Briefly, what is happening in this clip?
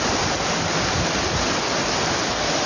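Loud, steady rush of a swollen, fast-flowing muddy river, with irregular low wind rumble on the microphone.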